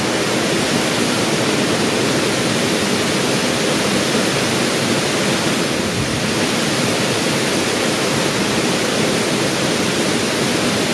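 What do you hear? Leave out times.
Steady rushing water, as of a stream or cascade.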